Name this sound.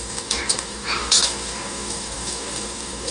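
plastic bottle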